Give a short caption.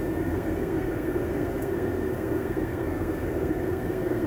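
Steady hum of a car heard from inside the cabin.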